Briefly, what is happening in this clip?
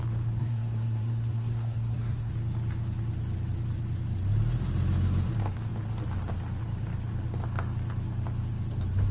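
Plymouth Valiant's 225 slant-six engine running steadily as the car backs slowly out of the garage.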